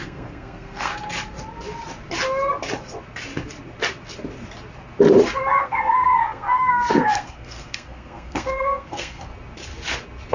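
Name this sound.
chicken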